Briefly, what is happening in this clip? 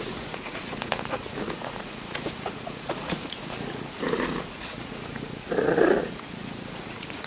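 Cats purring at close range while the kittens nurse.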